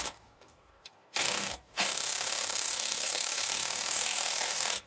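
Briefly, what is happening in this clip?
Makita 14.4 V cordless power tool driving a 35 mm hole saw through a car's steel body panel, really loud. It starts with a few short trigger bursts.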